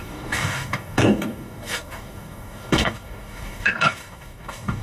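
A few sharp metallic clinks and knocks of kitchenware against a steel pot: one about a second in, another near three seconds, and a quick double clink about four seconds in. The clinks ring briefly.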